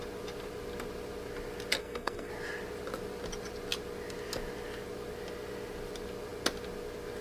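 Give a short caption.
Scattered light clicks and taps from loading a new bobbin into a sewing machine's bobbin case and bringing up the thread, over a steady hum. The machine is not stitching.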